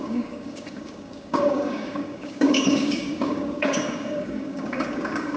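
Tennis rally on an indoor hard court: racket strikes on the ball about once a second, each ringing in the hall, with shoe squeaks between the shots.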